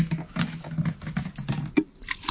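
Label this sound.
pouring water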